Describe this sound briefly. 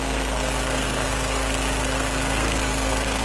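A Morton M5 five-cylinder four-stroke scale model radial engine.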